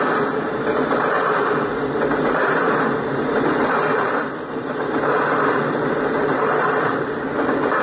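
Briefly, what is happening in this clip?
Double-stack intermodal freight train rolling past, its steel wheels clacking over the rail in a steady, repeating rhythm as the loaded well cars go by.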